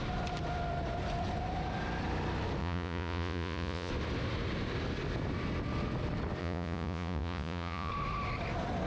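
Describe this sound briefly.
Go-kart engine running at speed, heard from onboard the kart, under a steady rush of noise. Its note rises and falls several times as the kart brakes and accelerates through the corners.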